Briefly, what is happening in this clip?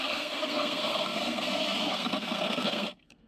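Cordless drill turning an ice auger down through lake ice: a steady motor whine over the grinding of the cutting blades.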